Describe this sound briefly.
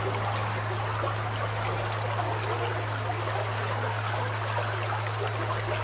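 Shallow stream running over a rocky bed, a steady babble of water with a constant low hum beneath it.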